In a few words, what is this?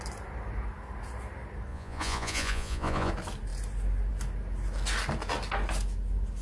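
book pages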